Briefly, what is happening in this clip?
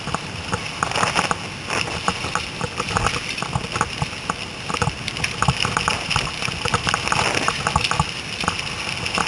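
Mountain bike rattling over a rough dirt trail: many irregular clattering knocks over a steady hiss.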